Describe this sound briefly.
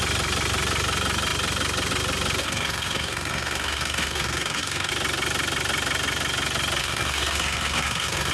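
Land Rover Defender's four-cylinder turbo diesel idling steadily with a rapid diesel clatter.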